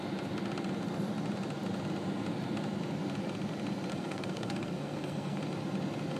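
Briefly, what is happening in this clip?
Steady cabin noise inside a Boeing 777 on approach to land: the turbofan engines and rushing air, an even, low-pitched hum that holds at one level.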